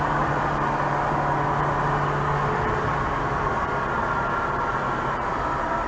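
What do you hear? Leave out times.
Ferrari 430 Scuderia's 4.3-litre naturally aspirated V8 heard from inside the cabin, running at a steady cruise.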